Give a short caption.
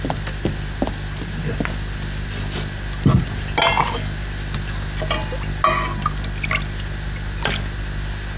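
Soup being served: a ladle clinking against a porcelain tureen and soup plate, with scattered knocks of dishes and cutlery and some liquid being poured. About a dozen separate clinks, several ringing briefly.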